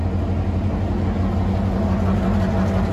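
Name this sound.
diesel locomotive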